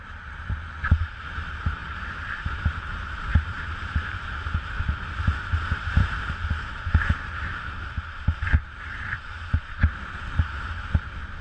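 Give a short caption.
Skis running over powder snow and air rushing past a body-worn GoPro.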